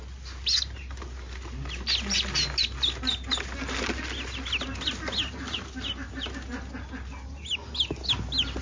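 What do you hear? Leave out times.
Newly hatched Pekin ducklings peeping: many short, high chirps in quick runs, coming and going.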